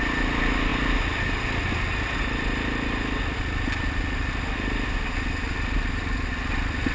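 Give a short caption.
Suzuki DR-Z dual-sport motorcycle's single-cylinder engine running on the move over a gravel road, with wind on the microphone.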